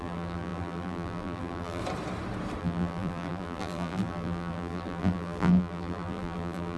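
Black plastic grid mounting board being handled and set back down on a plastic tray: a few light plastic knocks, the loudest two close together near the end, over a steady background hum.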